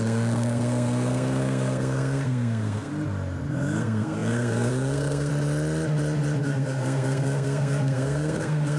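Car engine revving hard and held at high revs while the car pushes through the off-road section; the revs dip about two and a half seconds in, climb higher and hold, then fall off near the end.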